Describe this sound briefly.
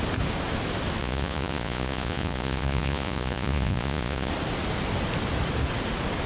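River current heard underwater over a gravel streambed.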